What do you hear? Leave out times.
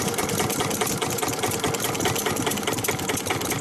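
Vintage Yanmar A3 single-cylinder diesel engine running steadily at an even, rapid beat, with no change in speed.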